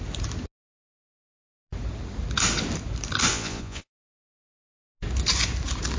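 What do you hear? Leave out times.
Sparse handling noises: short rustles and scrapes, sharp clicks and taps, and crinkling from a plastic makeup compact and plastic piping bags of slime being worked over a glass dish. The loudest sounds are two brief scraping bursts and a few sharp clicks.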